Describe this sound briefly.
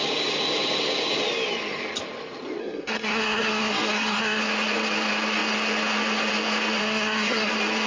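Electric blender running steadily, blending crepe batter of eggs, cream cheese, cinnamon and sweetener.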